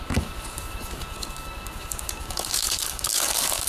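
Foil wrapper of a 2012-13 Fleer Retro hockey card pack crinkling as it is handled and opened, a dense crackling that starts a little over halfway through, after one light tap.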